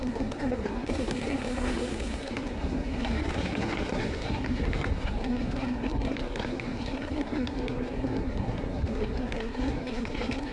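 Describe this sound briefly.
Bicycle riding noise: a steady tyre hum with wind rumble on the microphone and scattered small clicks and rattles from the bike.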